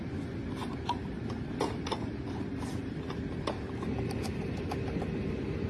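Scattered light clicks and taps of handling, the loudest a sharp knock about one and a half seconds in, over a low steady hum.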